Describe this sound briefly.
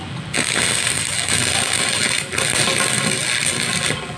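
Stick (arc) welding on a steel pipe.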